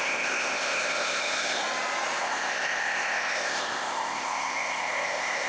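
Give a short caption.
Handheld hair dryer blowing steadily, its whine wobbling up and down in pitch as it is swept back and forth.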